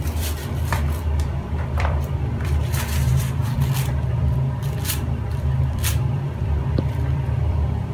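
Plastic scrub brush scrubbing plastic toy animals in a basin of soapy foam: irregular scratchy brush strokes and wet squishing, over a steady low hum.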